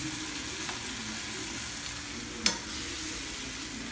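Onions, peppers and meat sizzling steadily in a nonstick frying pan on a gas stove as a fork stirs them. One sharp clink of the fork against the pan about two-thirds of the way through.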